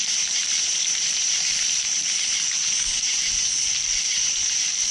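Catfish frying in oil in a skillet over a campfire: a steady sizzle with faint crackles, over a steady high chorus of night insects.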